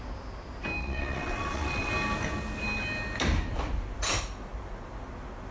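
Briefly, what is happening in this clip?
Tokyu 2020 series train at a station stop, its interior running with a steady low rumble.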